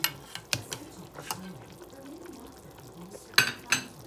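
A metal utensil clinking against a pot of simmering soup: a string of sharp clinks in the first second and a half, then two louder ones near the end, over the low sound of the soup simmering.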